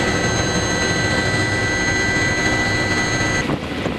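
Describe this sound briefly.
Kamov Ka-32 coaxial-rotor helicopter running: steady turbine whine and rotor noise, heard both inside the cabin and from outside as it lifts off and flies overhead. The sound changes abruptly several times as the shots cut.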